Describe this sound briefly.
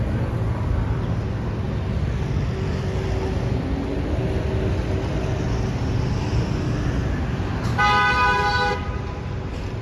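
City street traffic noise with a steady engine and tyre rumble.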